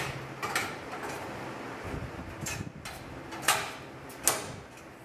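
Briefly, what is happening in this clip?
Bicycle steering tube being pushed and worked through the head tube and headset bearings, with scattered metallic clicks and knocks.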